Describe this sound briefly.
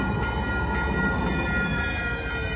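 San Diego MTS trolley light rail train running past on the rails while the railroad crossing bells ring steadily.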